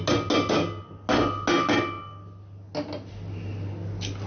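A small metal pan knocking against the rim of a stainless steel mixer-grinder jar to tap out roasted coconut powder. Each knock rings briefly; there are two quick runs of three or four knocks, then a couple of fainter ones.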